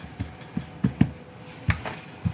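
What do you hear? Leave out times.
Wooden rolling pin rolling roti dough out on a marble countertop: an irregular run of light clicks and knocks as the pin rolls, is set down and picked up, and the dough is lifted and turned.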